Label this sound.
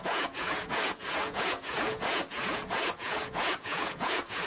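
hand saw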